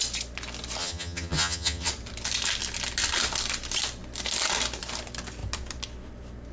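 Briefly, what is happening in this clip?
Foil wrapper of a Prizm basketball card pack crinkling and tearing as gloved hands rip it open and work the cards out, in repeated irregular bursts of crackling.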